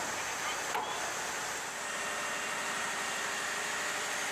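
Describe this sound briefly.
Diesel engines of a mobile crane and a semi truck running steadily as a steady machinery hum.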